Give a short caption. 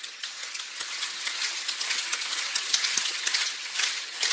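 Theatre audience applauding an opera cast.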